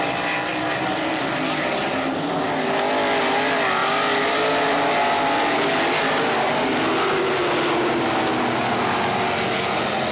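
Winged dirt-track sprint car's engine running at racing speed, its pitch rising and falling as the throttle comes off and back on through the turns.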